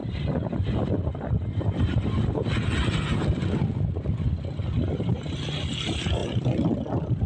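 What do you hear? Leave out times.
A moving vehicle's engine and road noise, with wind buffeting the microphone.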